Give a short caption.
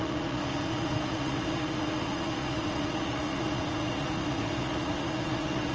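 Steady machine hum with a constant low tone and an even hiss, unchanging throughout.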